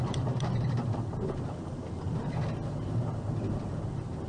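Box truck's engine running at low road speed, heard from inside the cab as a steady low hum with rolling road noise. A few sharp clicks and rattles come in the first second.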